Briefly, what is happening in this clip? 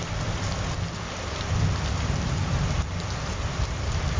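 Steady rain falling on a wet street.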